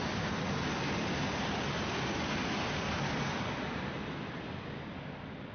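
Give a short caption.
E6-series Komachi Shinkansen coupled to an E5-series set running through a station at high speed without stopping.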